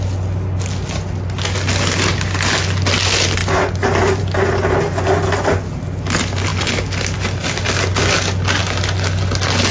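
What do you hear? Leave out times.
Clear plastic bag and thin plastic gloves crinkling as crisp chiffon-cake rusk pieces are picked up and dropped into the bag, in stretches with short pauses. A low steady hum runs underneath.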